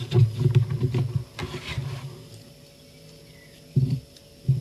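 Hands handling paper and a paper pad on a tabletop: a run of soft thumps and rustles, a short quiet gap, then more handling as a metal binder clip is opened and fitted onto the pad's edge.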